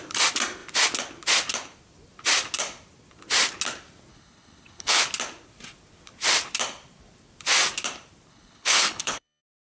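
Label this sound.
spray can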